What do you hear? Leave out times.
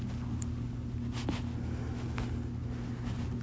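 Steady low hum with a few faint, scattered clicks.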